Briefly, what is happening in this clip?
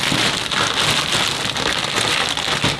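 Plastic courier mailer bag crinkling and rustling as hands handle it, open it and pull out a plastic-wrapped bag.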